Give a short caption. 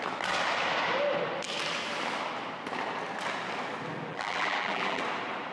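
Sharp hockey impacts on an indoor ice rink, four of them.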